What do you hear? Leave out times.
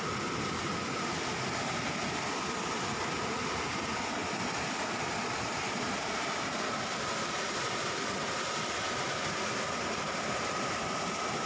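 Muddy river in flood rushing past an embankment.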